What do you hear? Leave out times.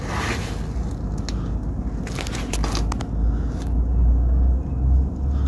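Rustling and scraping handling noise as the phone is moved about and wiring is handled.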